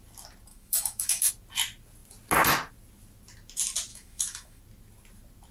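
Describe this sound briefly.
Scattered small metallic clicks and clinks of hands and a tool loosening and taking off the screw clamps on an office chair's pneumatic lift cylinder rod.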